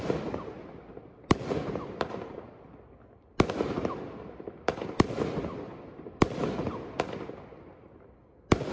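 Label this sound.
firework cake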